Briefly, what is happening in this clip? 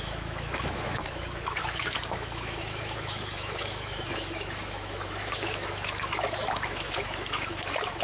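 Shallow stream trickling over rocks, with irregular splashes and sharp clicks from hands working in the water among the stones.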